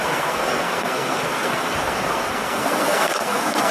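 Steady rush of flowing water from the gorge stream and its waterfalls, with a brief high-pitched sound about three seconds in.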